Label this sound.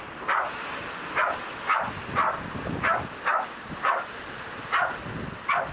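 dog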